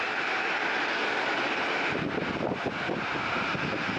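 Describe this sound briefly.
Jet engine noise from a Boeing 787-8's GEnx engines as the airliner rolls out on the runway after touchdown, a steady rushing sound that grows slightly louder, with wind buffeting the microphone.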